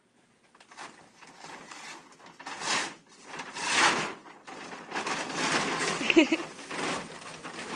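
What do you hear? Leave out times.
Crinkling and rustling of a grand piano's protective paper cover, lined with foil, as it is pulled off.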